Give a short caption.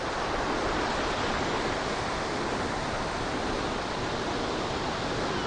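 Ocean waves washing in slow swells.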